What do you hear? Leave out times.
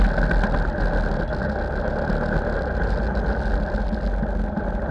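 Lambretta scooter's two-stroke engine running steadily while riding, heard from the bike itself.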